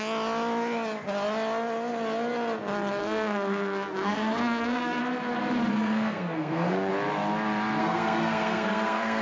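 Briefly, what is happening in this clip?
Rally car engines driven hard on a dirt track, revving up and dropping back again and again with gear changes and throttle lifts as the cars slide through the corners.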